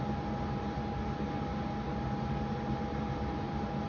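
Cooler Master MasterAir G100M CPU air cooler's fan running with a steady buzzing noise and a thin, steady high whine over it, a noise loud enough that the owner calls it too loud.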